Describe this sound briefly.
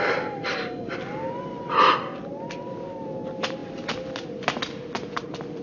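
Two breathy sighs.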